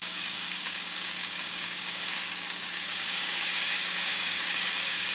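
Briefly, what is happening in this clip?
Pieces of wild boar loin searing in hot fat in a pan: a loud, steady sizzle.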